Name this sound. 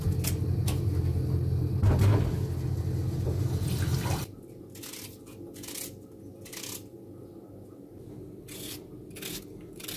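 knife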